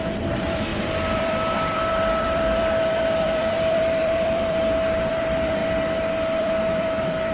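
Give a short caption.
Electric air blower switched on.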